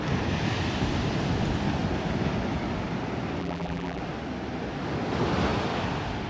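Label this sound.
sea waves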